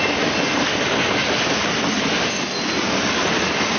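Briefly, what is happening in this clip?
Freight cars of a mixed train (grain hoppers and tank cars) rolling past at track speed: a loud, steady clatter and rumble of steel wheels on the rails, with a thin high steady tone running through much of it and a few sharper knocks.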